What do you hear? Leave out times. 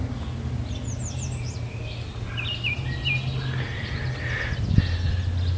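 Outdoor ambience: small birds chirping in short high calls over a steady low hum.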